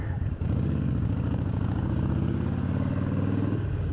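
Harley-Davidson Sportster XL1200's air-cooled V-twin through Vance & Hines pipes, pulling under throttle while riding. The engine note rises slowly from about half a second in, then the throttle eases off just before the end.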